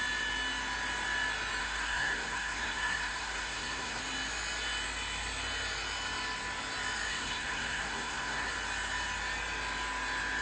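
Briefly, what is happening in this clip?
FLEX electric polisher running steadily with a foam pad on a stainless steel body panel, giving an even, high-pitched whine.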